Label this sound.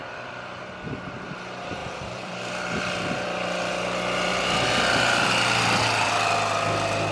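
motorcycle engine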